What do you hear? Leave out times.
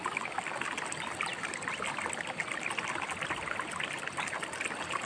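A river babbling steadily.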